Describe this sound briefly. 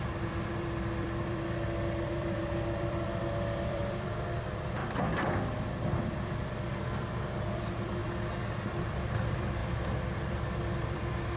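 Komatsu PC160LC excavator's diesel engine running steadily while it loads soil into a dump truck. A hum swells and fades several times, and a few sharp knocks come through.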